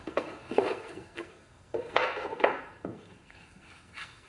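Handling noise: a metal ruler and a cardboard box knocking and scraping against a cutting mat, a string of clacks with the loudest cluster about two seconds in.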